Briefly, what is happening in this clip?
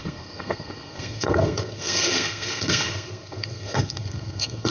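Split firewood logs knocking against one another and against stone as they are handled and dropped into a tandoor: a run of sharp wooden knocks.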